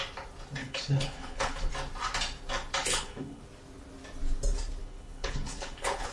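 Scattered small clicks, taps and scrapes of hands fumbling blind inside a sheet-metal bathroom fan-heater housing, feeling for an electrical plug and its receptacle. A dull knock about two-thirds of the way in.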